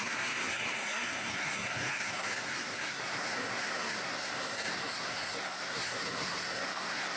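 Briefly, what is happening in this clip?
A river in flood, swollen by heavy rain, its muddy water rushing and churning over rapids: a loud, steady rush of water with no breaks.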